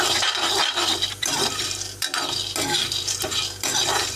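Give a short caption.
Metal spoon stirring maize kernels as they dry-roast in an iron kadai: the spoon scrapes and knocks the pan and the kernels rattle, with frequent sharp clicks over a light sizzle.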